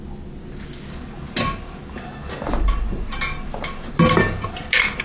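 Scattered clicks and clinks of hard objects being handled. The loudest come in the last second and a half, from a metal water bottle being picked up and its lid opened.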